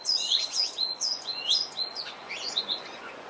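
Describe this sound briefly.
Songbirds chirping and singing: runs of quick, high, repeated chirps mixed with lower warbled phrases, over a faint steady background hiss.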